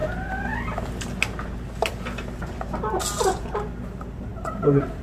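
Hens clucking softly, with a short rising call about half a second in and a few more brief calls later. Light rustling and a few small taps as bedsheets are handled.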